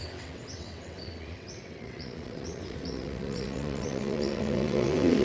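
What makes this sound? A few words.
chainsaw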